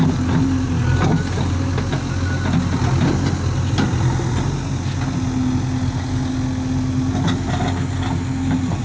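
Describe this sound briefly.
JCB 3DX backhoe loader's diesel engine running steadily while the backhoe digs, with a steady hum that comes and goes.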